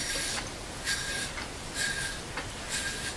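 Double-edge safety razor (Phoenix Artisan Accoutrements DOC with a Personna Red blade) scraping through stubble on a lathered scalp: four short, faint strokes about one a second.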